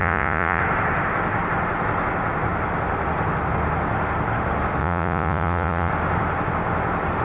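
Heavy diesel mining machinery running steadily, a low, even engine drone with no breaks.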